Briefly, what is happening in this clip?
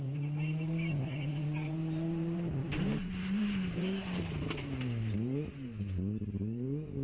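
Rally cars one after another on a muddy stage, their engines revving hard, the pitch swinging quickly up and down as the wheels spin and the cars slide.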